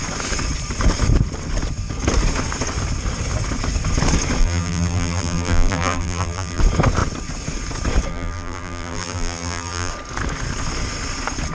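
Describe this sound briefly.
Pivot Firebird 29 mountain bike descending rocky singletrack: tyres crunching over gravel and rock, with irregular knocks and rattles from the bike and wind on the microphone.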